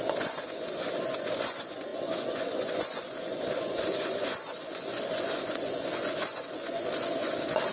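Regner steam-driven boiler feed pump on a live-steam model of Harz locomotive 99 222 working: a steady steam hiss with a louder hissing puff at each pump stroke, about every one and a half seconds, slightly uneven.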